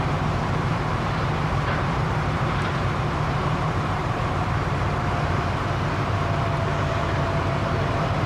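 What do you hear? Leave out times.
M62 diesel locomotive's two-stroke V12 engine running with a steady low throb as the locomotive creeps forward.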